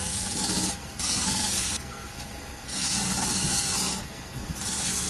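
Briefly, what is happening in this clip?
Paper towel loaded with shine juice friction polish pressed against a catalpa box spinning on a wood lathe.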